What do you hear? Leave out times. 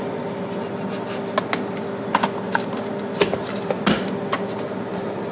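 Irregular clicks and knocks of a hand handling a red plastic container lid against the refrigerator.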